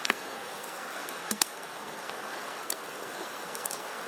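Wood campfire crackling: a few sharp pops, the loudest pair about one and a half seconds in, over a steady hiss.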